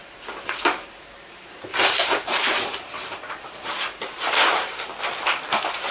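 Paper and plastic packets rustling as they are handled and put down, with a few light clicks and knocks, while the next piece of mail is fetched.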